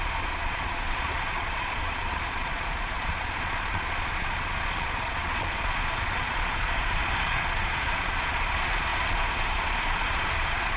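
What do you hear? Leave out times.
Yamaha TT600RE single-cylinder four-stroke motorcycle running steadily on a gravel road, mostly buried in a steady rush of wind and tyre noise.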